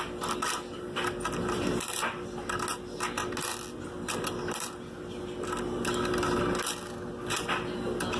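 Pennies clinking and sliding against each other on a wooden table as a hand spreads and sorts them: scattered light clicks throughout, coming quicker near the end.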